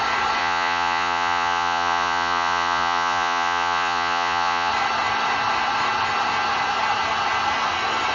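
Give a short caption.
Two-stage electric heat gun running steadily on its lower setting, blowing hot air to soften PVC pipe: an even rush of air with a faint steady whine.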